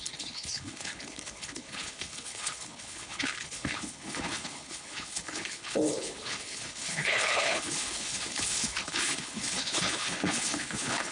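Zwartbles sheep bleating: a few calls, the loudest about seven seconds in, over scattered rustles and steps in straw.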